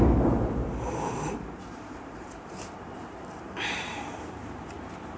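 A heavy breath close to the microphone starts suddenly and loudly, then fades over about a second and a half. A shorter, fainter breath follows about four seconds in.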